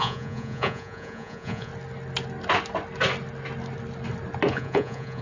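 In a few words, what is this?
dishes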